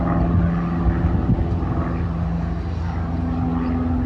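A steady engine drone, its pitch stepping up a little about three seconds in.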